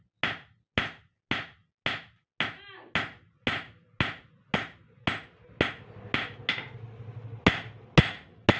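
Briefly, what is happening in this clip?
Hand hammer forging a red-hot steel blade, cut from a motorcycle brake disc, on a round post anvil.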